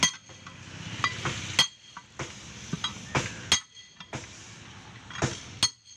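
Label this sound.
tyre lever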